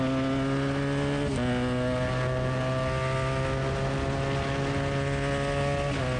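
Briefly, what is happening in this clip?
Benelli 302R parallel-twin engine through a straight U-pipe and SC Project carbon slip-on exhaust.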